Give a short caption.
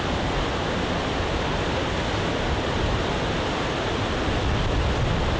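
Steady loud rushing noise.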